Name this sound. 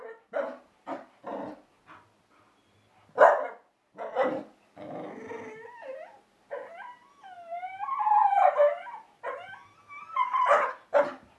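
dog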